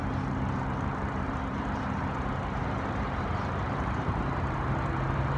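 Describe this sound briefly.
BNSF diesel locomotive on an approaching grain train, a steady low engine hum that grows louder as it nears.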